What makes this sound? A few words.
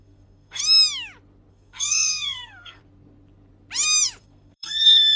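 kitten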